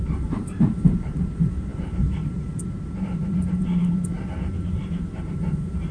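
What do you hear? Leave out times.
Cabin sound of a Southeastern electric train running: a steady low rumble.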